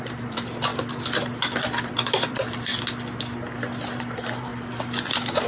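Small plastic doll parts being handled and fitted together: faint, irregular clicks and taps, a quick flurry about half a second in and a few more near the end.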